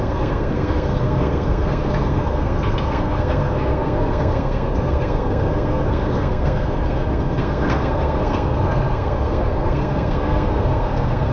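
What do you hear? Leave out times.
Overhead line shafting running, with flat belts turning over its fast and loose pulleys: a steady mechanical rumble with an occasional faint tick.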